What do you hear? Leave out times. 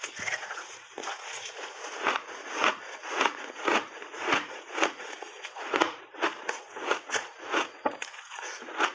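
Ice crunching as a block of purple-tinted ice coated in milk and cream is bitten and chewed right at a lapel microphone.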